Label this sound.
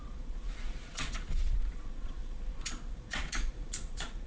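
computer keyboard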